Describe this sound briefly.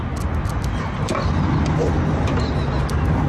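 Electric fuel pump running with a low, steady buzz to prime the fuel system.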